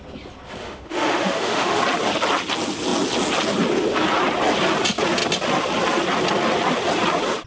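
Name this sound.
garden hose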